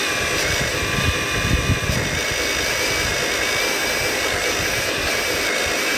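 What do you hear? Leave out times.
Electric-driven hydraulic pump of a 1/12-scale Earth Digger 4200XL RC excavator, whining steadily as the machine digs.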